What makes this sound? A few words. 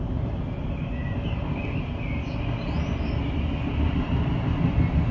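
ambient noise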